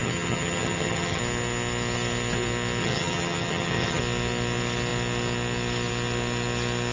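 Steady electrical mains hum with a stack of even overtones and a faint hiss, from the recording's sound system.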